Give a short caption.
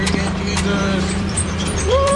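Off-road 4x4's engine running steadily at low speed as it crawls over a rocky trail, with scattered clicks and knocks from rocks and the chassis.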